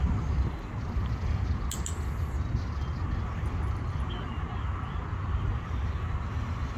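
A dog-training clicker clicking twice in quick succession about one and a half seconds in, the marker for the puppy holding a down, over a steady low rumble of background noise.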